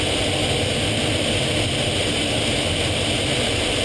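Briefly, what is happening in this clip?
Steady engine and air noise of a jet trainer in flight, heard from inside the closed cockpit, holding level without change.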